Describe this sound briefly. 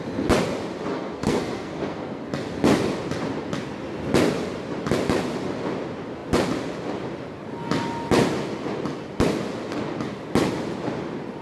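Many fireworks going off at once.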